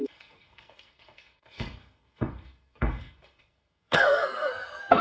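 Three dull thuds about half a second apart, then a loud wavering voice-like sound that starts about four seconds in and grows louder near the end.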